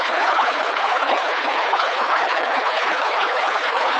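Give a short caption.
Small rocky stream flowing and splashing over stones in little cascades, a steady rush of water that does not change.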